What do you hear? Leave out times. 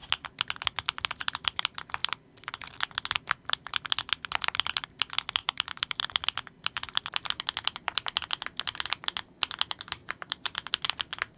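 Typing test on a Klein Mont Cervin custom mechanical keyboard fitted with Kinetics Candy Vanilla switches.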